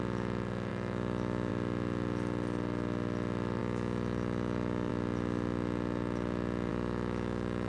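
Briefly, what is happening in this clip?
An engine idling steadily at an unchanging pitch, with faint voices in the background.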